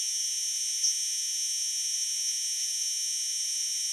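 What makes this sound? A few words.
spray gun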